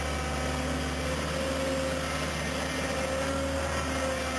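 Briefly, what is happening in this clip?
Fiat Hitachi EX165 tracked excavator's diesel engine running steadily under hydraulic load, its note wavering slightly as the boom and bucket work.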